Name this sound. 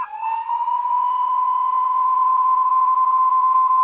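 siren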